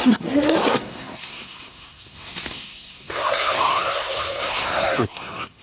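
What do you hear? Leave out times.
A young Labrador retriever whining in two drawn-out, wavering stretches.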